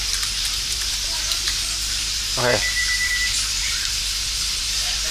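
Steady microphone hiss under a screen-recorded coding session, with faint scattered keyboard clicks as code is typed. A short low vocal sound comes about two and a half seconds in.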